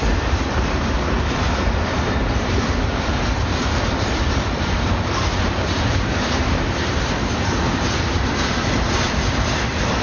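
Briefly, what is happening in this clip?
The rear of a freight train rolling past: empty intermodal well cars and a boxcar, steel wheels on rail with a clickety-clack over the joints.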